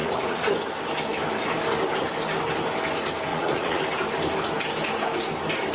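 Bathtub faucet running, water pouring steadily into a partly filled tub.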